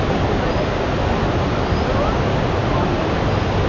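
Steady rushing of a river flowing past, an even noise with no breaks.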